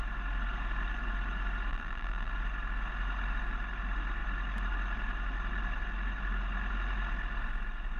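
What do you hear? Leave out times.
Suzuki GSX-R sport bike's inline-four engine idling steadily, heard close up through the bike-mounted camera.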